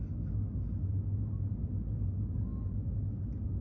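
Airbus A320neo cabin noise heard from a seat over the wing in flight: a loud, steady low rumble of the engines and airflow.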